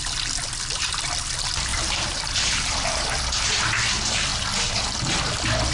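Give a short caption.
Water running steadily, a continuous splashing trickle.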